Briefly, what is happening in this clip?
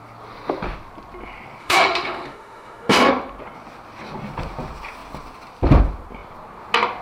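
Irregular knocks and clanks of hand tools, a locking C-clamp and a screwdriver, being handled and set against a window sill. There are about eight sharp strikes, unevenly spaced.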